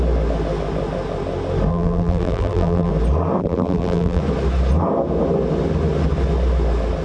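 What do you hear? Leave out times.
Exhaust of a Ford Shelby GT350's flat-plane-crank 5.2-litre Voodoo V8, running loud and steady with several short throttle blips.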